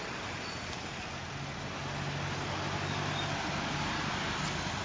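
Cars passing on the road close by. One engine's low hum swells through the middle and fades, over a steady hiss of traffic.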